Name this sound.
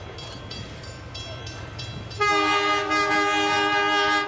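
train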